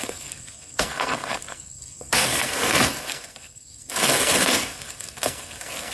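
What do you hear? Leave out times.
Machete chopping into a banana plant's soft trunk.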